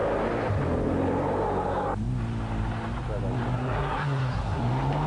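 Mitsubishi Group N rally car's engine running hard as it passes close, cut off suddenly about one and a half seconds in; then the engine revving up and easing off again as the car comes on.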